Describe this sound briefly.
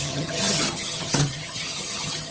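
Kitchen tap running into a steel bowl of raw chicken pieces in the sink while hands rub the meat under the stream.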